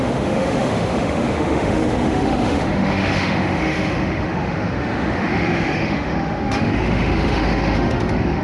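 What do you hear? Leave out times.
Road traffic noise from passing vehicles.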